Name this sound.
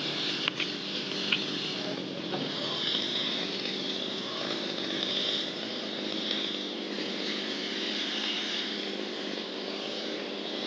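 small engine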